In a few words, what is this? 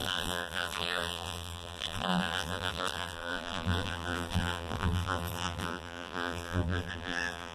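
panting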